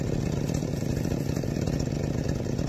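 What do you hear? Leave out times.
Stihl 026 two-stroke chainsaw idling steadily, left running to warm up.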